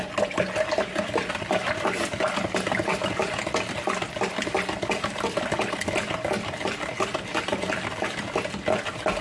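Long metal spoon stirring lemonade in a plastic pitcher: a steady run of quick clicks and knocks as the spoon hits the pitcher's sides, with the liquid swishing.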